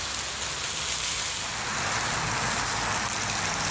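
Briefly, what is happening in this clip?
Prosciutto-wrapped pork loin sizzling and crackling on a hibachi grill over hot charcoal, with a low steady hum underneath.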